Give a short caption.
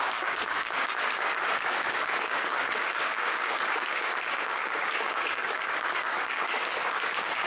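Audience applauding.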